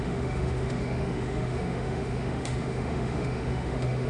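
Steady low mechanical hum of a running appliance in the room, with a faint click about halfway through.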